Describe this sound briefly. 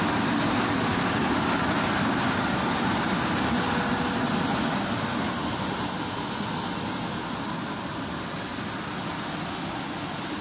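Flexographic printing press running: a steady mechanical whir of motors and turning rollers with a faint steady hum-tone.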